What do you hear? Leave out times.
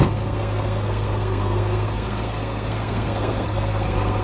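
Diesel tractor engines running with a steady low drone.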